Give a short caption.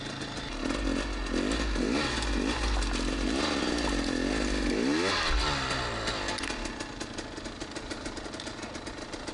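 2014 KTM XC-W 250 two-stroke dirt bike engine running at low speed and revving in short bursts, pitch rising and falling.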